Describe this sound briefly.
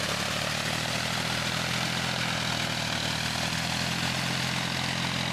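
John Deere tractor's diesel engine running steadily under load, pulling a rotary tiller through flooded mud. The engine note shifts slightly a couple of times, with a continuous hiss above it.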